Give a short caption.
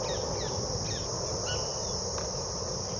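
Steady high-pitched drone of insects in a field.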